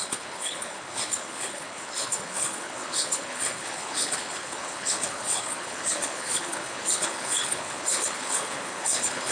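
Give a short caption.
Small three-servo Arduino walking robot stepping.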